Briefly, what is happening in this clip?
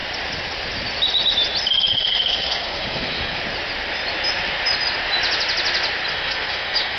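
Small birds chirping and giving quick high trills over a steady faint outdoor hiss.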